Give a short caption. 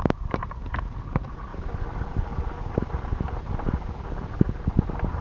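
Horse's hoofbeats as irregular knocks, over a steady low rumble of wind on the microphone.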